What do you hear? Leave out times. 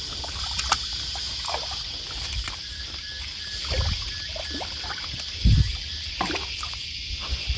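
Steady high-pitched insect drone over trickling creek water, with scattered splashes and knocks in the water.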